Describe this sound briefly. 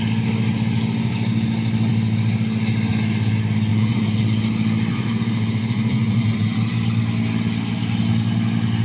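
Rice combine harvester's diesel engine running steadily under load as the machine cuts and threshes rice, a constant loud drone with the clatter of the working machinery.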